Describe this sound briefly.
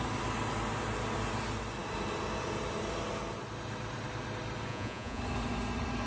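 A truck-mounted concrete pump's engine runs steadily to drive the hydraulics while its 70-meter, six-section boom moves. It makes a continuous low drone with several steady tones that shift in pitch now and then.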